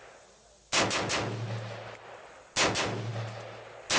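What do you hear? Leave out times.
Custom-built AR-15 rifle fired semi-automatically.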